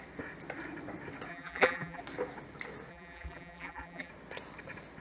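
Knife working through a raw rabbit's hip joint to take off a back leg: faint cutting and handling of the carcass with small scattered clicks, and one sharp click about one and a half seconds in.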